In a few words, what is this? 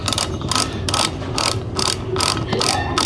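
screwdriver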